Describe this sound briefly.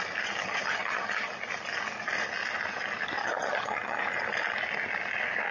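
E-bike tyres rolling over a gravel trail at a controlled speed: a steady crunching crackle full of small clicks, with some rattle from the bike.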